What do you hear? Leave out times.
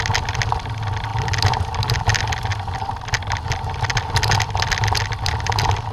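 Mountain bike rolling down a rocky dirt trail, heard from the rider's own camera: tyres crunching over loose stones and the bike rattling, with frequent clicks and knocks over a steady low rumble.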